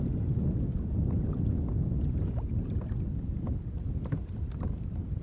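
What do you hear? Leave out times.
Wind rumbling on the microphone of a kayak on choppy water, with scattered light clicks and taps.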